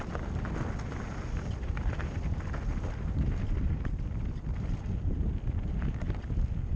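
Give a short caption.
Mountain bike descending at speed over loose gravel and rock: tyres crunching on stones, with frequent rattles and knocks from the bike, under wind buffeting the microphone.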